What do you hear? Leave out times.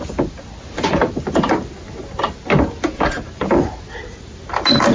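Light rustling and clicking of fabric being handled at a Singer Quantum Stylist 9960 computerized sewing machine.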